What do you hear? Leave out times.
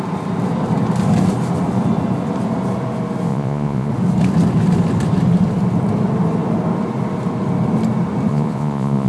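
BMW E90 M3's V8 engine heard from inside the cabin while driving, with road noise.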